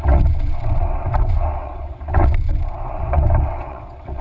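Sweep-oar rowing four under way: sharp clunks about once a second from the oars turning in the oarlocks at catch and release, over the rush of water along the hull and wind rumble on the microphone, swelling and easing with each stroke about every two seconds.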